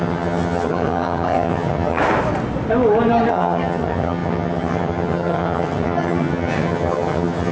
Walking through the traditional market, Traffic Sound
Sony Hi-MD MZ-RH1 +Sony ECM-MS907